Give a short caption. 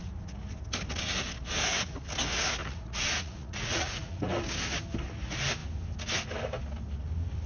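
Plastic leaf rake scraping damp leaves across a concrete sidewalk in repeated, irregular strokes, with a shovel scraping leaves up off the pavement.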